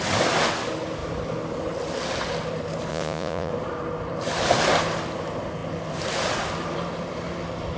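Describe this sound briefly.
Distant Mercury outboard on a Boston Whaler Dauntless 17 running steadily.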